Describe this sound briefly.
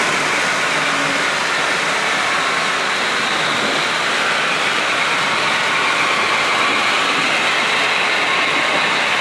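Model electric trains running on the layout's track.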